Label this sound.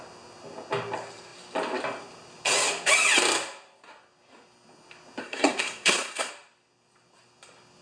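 cordless drill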